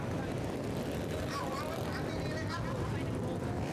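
Motorcycle engines running, a steady loud drone, with faint crowd voices over it.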